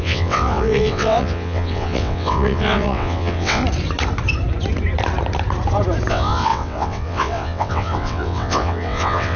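Pickleball paddles striking a plastic pickleball during a doubles rally: a run of sharp pops, about one every half second to second, the loudest about six and a half seconds in.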